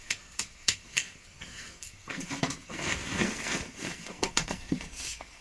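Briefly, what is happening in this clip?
Hands patting, pressing and rubbing roti dough on a flat stone, soft pats and scuffs, with scattered sharp clicks from the crackling wood fire beside it.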